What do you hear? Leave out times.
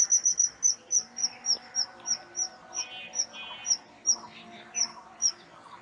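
Common kingfisher calling.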